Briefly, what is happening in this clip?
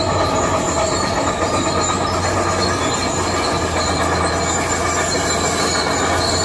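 Zoomlion bulldozer at work pushing gravel: a steady low engine drone under high, steady squealing from its steel tracks.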